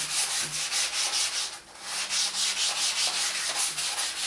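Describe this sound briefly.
Sandpaper being rubbed by hand over the varnished wooden apron of a table in rapid back-and-forth strokes.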